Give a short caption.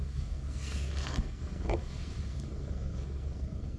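Domestic cat purring steadily while being stroked.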